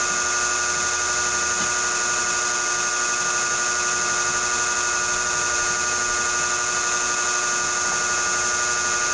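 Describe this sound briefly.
An electric fan running with a steady, unchanging hum made up of many even tones.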